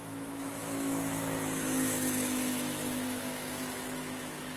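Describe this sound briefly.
Road traffic on a busy multi-lane road.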